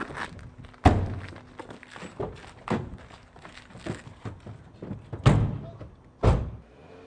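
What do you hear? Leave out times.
Thumps and knocks of a struggle at a small hatchback car.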